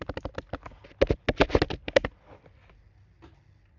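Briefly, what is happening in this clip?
Computer keyboard typing.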